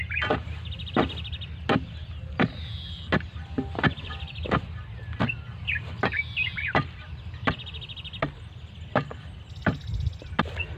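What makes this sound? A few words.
tamping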